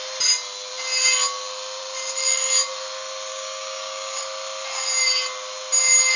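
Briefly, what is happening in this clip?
Angle grinder running with its disc against the edge of a steel plate, a steady grind with a motor whine.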